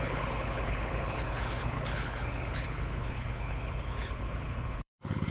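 Ready-mix concrete truck's diesel engine running steadily close by while the last load is tailgated out of the drum. Near the end the sound drops out at a cut, and a different engine with a quick, even beat comes in.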